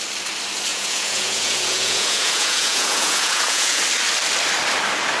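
Steady hiss of tyres on wet asphalt, swelling to its loudest about three and a half seconds in and easing off near the end.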